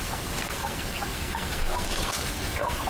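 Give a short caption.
Rooster clucking in two fast runs of rapid pulsed notes.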